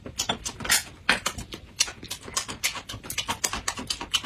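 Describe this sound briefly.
Close-miked eating sounds.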